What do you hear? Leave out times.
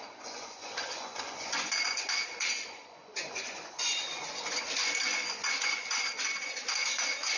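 Empty glass jars clinking against one another as they are pushed along a conveyor and around a stainless-steel rotary jar turntable.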